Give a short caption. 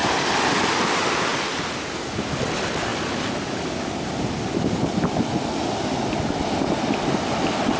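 Ocean surf breaking and washing through the shallows, a continuous loud rush of whitewater.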